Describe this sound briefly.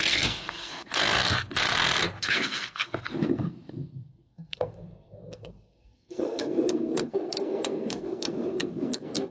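Small magnetic balls clicking sharply as strips of them are snapped together and pressed onto a wall. Longer stretches of rubbing and scraping come as the balls slide against each other and the tabletop.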